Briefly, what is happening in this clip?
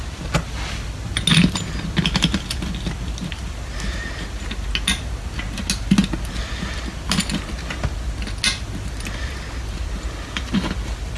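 Light metallic clicks and taps as a sump plate, gauze filter and gaskets are handled and pressed into place against the aluminium crankcase of a BSA Fury engine. The clicks are scattered and irregular.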